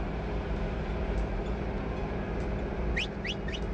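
Semi-truck engine and road noise, a steady low drone. About three seconds in come three short, quickly rising high chirps.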